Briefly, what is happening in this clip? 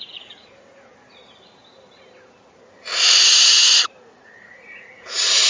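Barn owl chicks giving their long hissing, snoring calls, the food-begging call of owlets.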